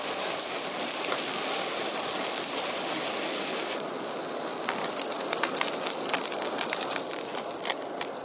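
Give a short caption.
Fish fillet frying in melted butter in a pan, sizzling steadily.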